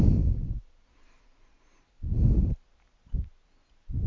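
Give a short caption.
Wind buffeting the camcorder's microphone in gusts.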